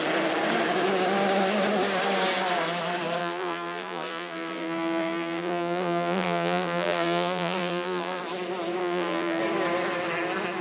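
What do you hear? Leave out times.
Several F-350 class racing boats' outboard engines running flat out at high revs. Their overlapping pitches waver up and down with throttle changes through the turn.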